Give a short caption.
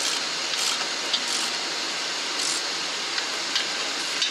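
Hand ratchet wrench clicking in quick repeated strokes as bolts are run down on a Scania V8 diesel engine during assembly, over a steady workshop hiss.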